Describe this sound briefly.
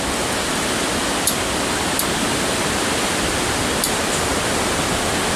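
Bonsai pruning shears snipping off leaves and twigs.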